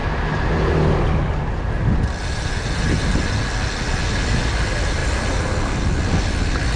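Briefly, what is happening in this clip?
City street traffic, cars and trucks passing, heard from a moving bicycle, with a steady low wind rumble on the microphone.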